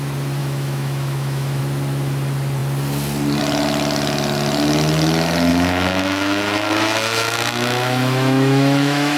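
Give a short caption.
Toyota Echo's Prius-sourced 1NZ 1.5-litre four-cylinder engine making a full-throttle pull on a rolling-road dyno.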